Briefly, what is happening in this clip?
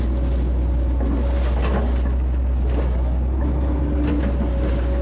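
Hitachi hydraulic excavator's diesel engine running steadily, with a hydraulic whine that comes and goes as the arm and bucket work.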